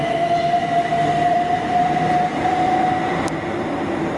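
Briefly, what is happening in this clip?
Southern Class 377 Electrostar electric train pulling away, with steady wheel and running noise and a high, steady squealing tone.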